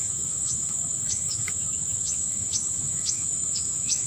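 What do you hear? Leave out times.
Steady high-pitched insect drone, with short bird chirps scattered through it and a few faint clicks.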